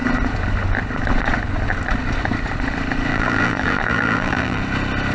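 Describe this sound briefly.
Yamaha XT660X's single-cylinder engine running as the bike rides over gravel.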